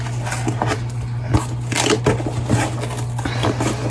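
Scissors snipping through packing tape on a cardboard box, with rustling and tearing of cardboard and packaging as it is opened. A few sharp clicks come about two seconds in.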